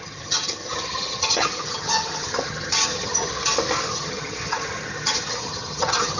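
Slotted steel spatula stirring mutton pieces, chopped tomatoes and ginger-garlic paste in hot oil in a stainless steel pressure cooker, with irregular scrapes against the metal pot over a sizzle that grows louder near the end.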